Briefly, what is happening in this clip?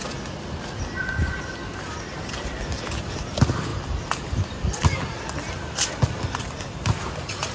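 A basketball bouncing on an outdoor court, giving irregular thuds, mixed with footsteps on the paved path. Faint voices can be heard in the background.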